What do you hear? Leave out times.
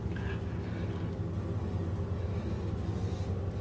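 A steady low rumbling drone.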